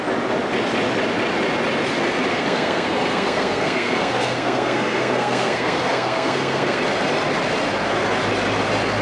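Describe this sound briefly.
KiHa 85 series diesel multiple unit pulling out and passing close by, its Cummins diesel engines running under power over steady wheel and rail noise.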